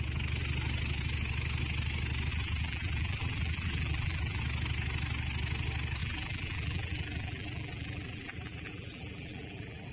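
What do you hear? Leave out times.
Vibratory wheel polishing machine running.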